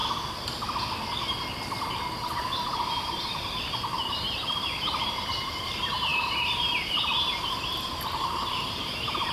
桃米里, Puli Township, Nantou County - Early morning
Bird sounds, Traffic Sound
Zoom H2n MS+XY
Puli Township, 水上巷